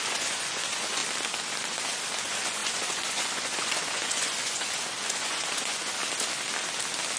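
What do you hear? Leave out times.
Steady rain falling, with the patter of many individual drops over an even hiss.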